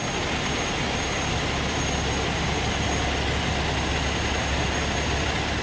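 Heavy engines running: a steady low rumble under a wide wash of noise.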